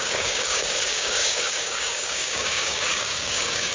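Masala of onions, tomatoes and chillies frying in oil in a clay pot, a steady sizzle, with a ladle stirring it and knocking lightly against the pot a couple of times near the start.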